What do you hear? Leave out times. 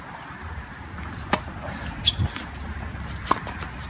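Tennis rally on a hard court: irregular sharp knocks of rackets striking the ball and the ball bouncing, with shoes scuffing the court.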